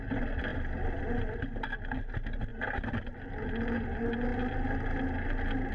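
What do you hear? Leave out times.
Odes 400 ATV engine running steadily as the quad pushes through broken ice and slush, with ice chunks knocking against the machine throughout.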